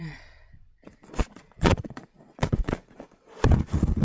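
A run of sharp knocks and bumps close to the microphone at uneven spacing, thickest near the end, typical of a phone being handled and knocked about while it records.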